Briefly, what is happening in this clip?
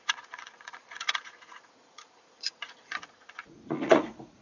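Scattered clicks and clinks of bolts and small metal parts being handled while taking apart a lathe's stepper motor mount.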